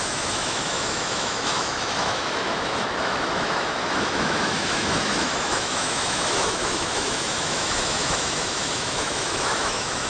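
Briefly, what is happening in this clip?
Steady, loud rush of airflow over the microphone of a Mobius action camera riding on a glider in flight.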